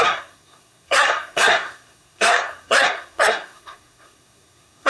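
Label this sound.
dog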